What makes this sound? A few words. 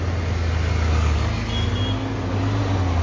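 truck engine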